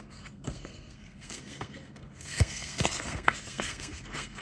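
Paper pages of a thin picture book being turned and handled by hand: soft rustles and a few light ticks and taps, mostly in the second half.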